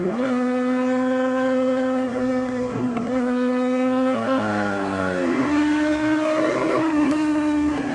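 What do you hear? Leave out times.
Kawasaki ZX10R's inline-four engine through an Akrapovic exhaust, heard from the rider's seat while riding.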